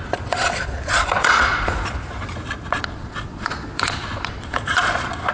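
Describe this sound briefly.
Irregular clicks, knocks and rustles of plastic kayak rudder pedals being fitted onto a tubular foot brace bar and their elastic return lines hooked on.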